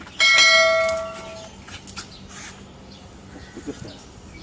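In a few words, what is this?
metal ring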